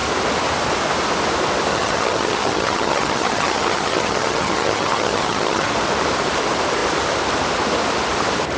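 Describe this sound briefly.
Water rushing over rock ledges in a woodland creek's waterfalls: a loud, steady rush.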